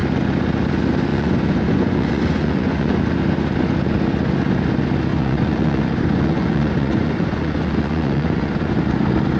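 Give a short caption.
Yamaha Road Star V-twin cruiser with loud aftermarket pipes running steadily at road speed.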